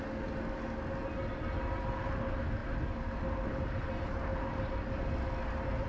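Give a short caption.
Wind buffeting the microphone of a moving e-bike, with the electric motor's steady whine running underneath.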